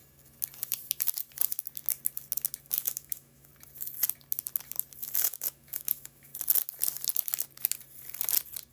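Crinkly packaging being handled and torn open by hand to take out a rhinestone hair barrette: irregular crackling and rustling that stops about eight and a half seconds in.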